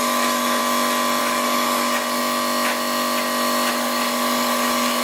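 A steady, loud machine drone made of several fixed tones that hold without rising or falling, with a few faint ticks.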